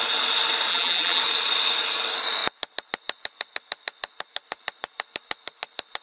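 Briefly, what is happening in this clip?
Hammer striking hot spring steel on an anvil in rapid, evenly spaced blows, forging a spoon. In several stretches a steady hiss sounds alongside the blows.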